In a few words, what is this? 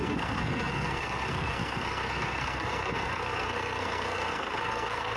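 tractor engine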